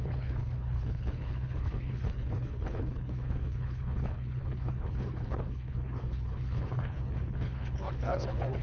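Jet boat under way, its 6.2-litre V8 engine running with a steady low drone, while wind buffets the microphone and water rushes past the hull.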